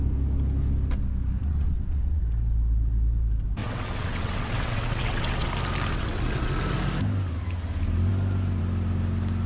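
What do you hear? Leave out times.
Toyota LandCruiser engine running steadily at low revs while crawling over a rough, rocky 4WD track.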